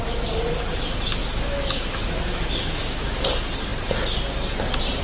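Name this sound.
bird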